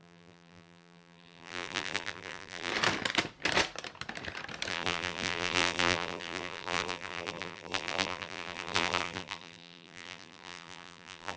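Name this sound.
plastic wrapper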